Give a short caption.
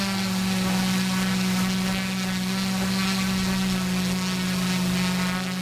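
Sky Hero six-rotor multicopter's electric motors and propellers running in flight, heard close up from on board: a loud, steady hum with a whine of overtones. Its pitch wavers and dips briefly a few times as the motors change speed.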